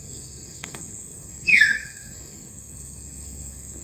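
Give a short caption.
Hill myna calling.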